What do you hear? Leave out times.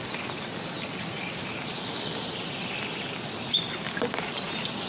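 Spring rain over a forest pond: scattered, irregular raindrop ticks close by, over a soft steady hiss. Songbirds sing several short phrases of quick, high repeated notes.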